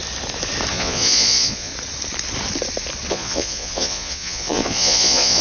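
Pork belly frying in a frying pan: a short sizzle about a second in, a few light clicks and taps, then steady sizzling that starts near the end.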